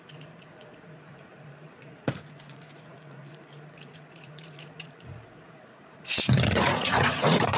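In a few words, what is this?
spinning top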